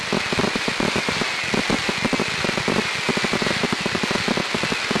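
Fireworks going off in a dense, continuous crackle of many small pops, like crackling stars bursting in the air.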